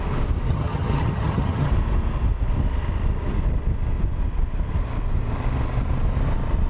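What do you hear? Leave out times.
Motorcycle engine running under way with heavy wind noise buffeting the onboard microphone.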